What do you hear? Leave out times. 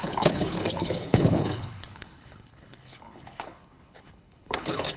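Rummaging through a pile of clutter: objects shifted, rustled and knocked together in several short bursts.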